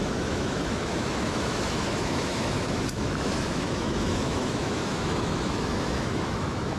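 Ocean surf surging and washing over sea rocks, a steady rush of white water, with wind buffeting the microphone.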